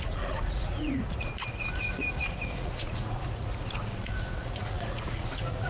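Metal spoons clicking against food and each other as people eat, with a scattered sharp click every second or so. Behind it, insects trill steadily and high, and a short run of about six chirps comes about one and a half seconds in.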